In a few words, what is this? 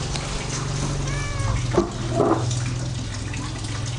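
cat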